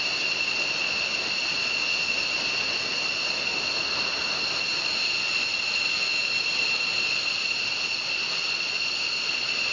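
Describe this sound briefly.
F-16 fighter's turbofan engine running at ground idle: a steady, high-pitched whine of several fixed tones over a constant rushing roar.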